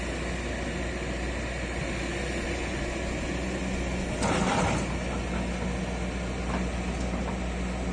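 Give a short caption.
Kobelco hydraulic excavator's diesel engine running while the boom works.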